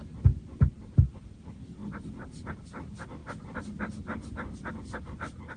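Dog panting softly in quick, even breaths, about three a second, after three low thumps in the first second and a half.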